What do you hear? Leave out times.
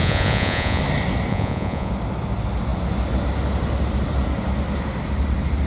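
Steady rumble of an airplane's engines and rushing air, heard from inside the cabin during the climb after takeoff.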